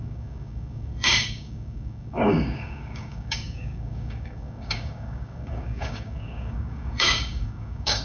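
Hand tools working the bolts of a Pontiac 350 V8 short block: a few sharp metallic clicks and knocks, the loudest about a second in and two more near the end, with a short exhale about a third of the way through.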